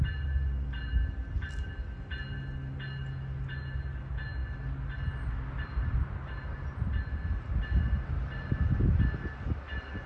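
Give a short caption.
Approaching commuter train.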